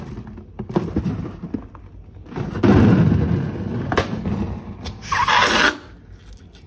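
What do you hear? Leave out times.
Slime-making handling noises: balloons and plastic piping bags being cut open and squeezed out.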